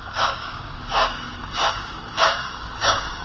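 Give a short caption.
Model Class 39 steam locomotive's sound module playing exhaust chuffs as it pulls its train.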